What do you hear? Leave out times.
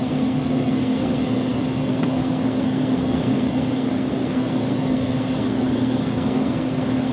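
N scale model train running past on its track: a steady hum with one constant tone, unchanging as the stack and piggyback cars roll by.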